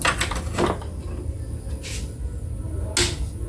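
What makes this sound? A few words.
embroidery machine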